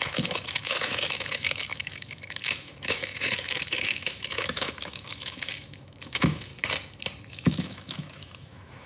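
Thin plastic seal on a slime tub being torn off by its tab and crinkled in the hands, a run of crackling and tearing, with a couple of knocks of the tub about two-thirds of the way through.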